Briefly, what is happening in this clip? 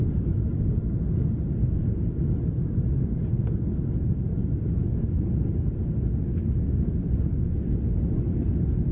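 Steady loud rumble inside an airliner's cabin as it rolls along the runway after landing.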